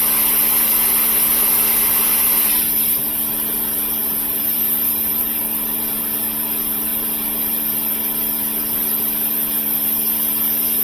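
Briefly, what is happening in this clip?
Pressure washer running, its wand spraying water into a washing machine's plastic tub to fill it for a leak test. The motor hum is steady throughout.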